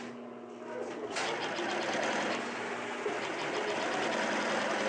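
Durkopp Adler 204-370 extra-heavy triple-feed industrial sewing machine stitching through thick webbing. There is a sharp click at the start and a brief lull, then steady sewing from a little over a second in, with a steady hum underneath.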